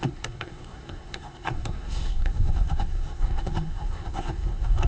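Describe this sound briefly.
A hand chisel paring wood from a notch in a wooden beam, in many short, irregular scraping cuts.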